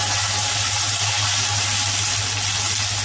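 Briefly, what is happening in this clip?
Steady hissing sizzle as rice-flour batter is ladled into a hot cast-iron chitoi pitha mould over a high gas flame.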